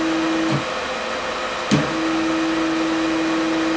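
Unmounted 1232 oz-in stepper motor from a Longs CNC kit, jogging under Mach 3: a steady single-pitch hum that stops less than a second in. It starts again with a click about two seconds in and stops with a click near the end.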